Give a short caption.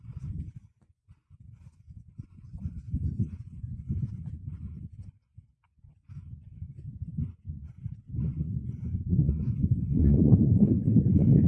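Wind buffeting the microphone.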